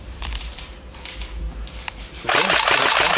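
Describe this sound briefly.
Airsoft guns firing.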